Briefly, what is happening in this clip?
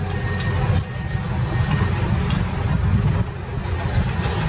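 Excavator's diesel engine running steadily at a low rumble, with scattered light metallic clicks and ticks over it.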